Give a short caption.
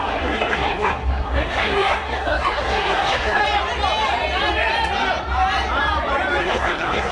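Chatter of many overlapping voices, with no single clear speaker, over a steady low hum.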